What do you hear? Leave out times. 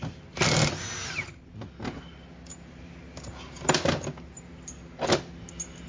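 Milwaukee impact wrench in short bursts, each with a rising and falling whine, spinning the large bolts out of old brake calipers. There are about eight bursts, with small metal clicks of parts being handled between them.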